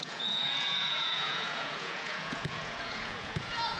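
Busy indoor volleyball hall: a steady din of many voices echoing in a very large room, with a high-pitched tone held for about a second near the start and balls thudding on the hard court a few times in the second half.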